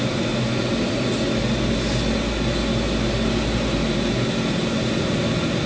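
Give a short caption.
Steady low hum and hiss of room tone.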